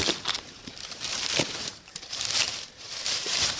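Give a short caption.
Dry forest-floor litter rustling and crackling in uneven swells, with a few sharp clicks among it.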